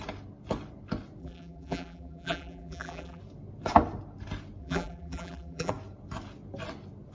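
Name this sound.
fork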